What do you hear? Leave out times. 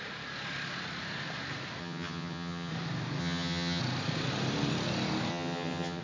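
A motor vehicle passing.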